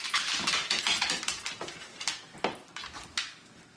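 Dog claws clicking and tapping on a hardwood floor as two dogs shift about: a quick run of clicks in the first two seconds, then a few single taps, with a sharp knock at the very end.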